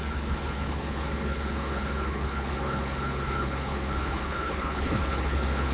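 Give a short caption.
Two coupled Class 159 diesel multiple units pulling away from a platform and accelerating past, their underfloor Cummins diesel engines working under load.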